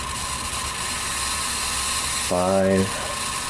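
Steady, faint, high-pitched hiss of corona discharge from a high-voltage electrokinetic lifter (ion craft) running under power. A single short spoken word about two seconds in.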